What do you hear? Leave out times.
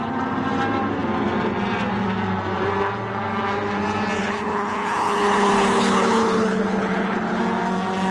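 Engines of several tuner-class race cars running laps together, a continuous drone whose pitch bends up and down as the cars come past.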